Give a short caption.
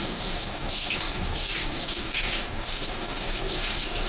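Water running from a tap into a sink.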